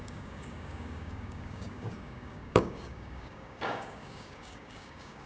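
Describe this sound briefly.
A knife slicing raw chicken breast on a wooden cutting board: faint rubbing and scraping strokes.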